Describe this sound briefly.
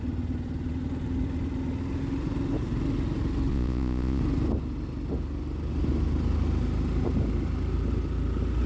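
Motorcycle engine running as it is ridden at low town speed, with a heavy low rumble underneath. The engine note drops back and picks up again a few times, as with throttle changes.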